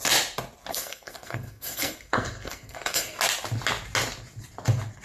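Clear plastic toy packaging crinkling and crackling in irregular bursts as it is handled and opened by hand.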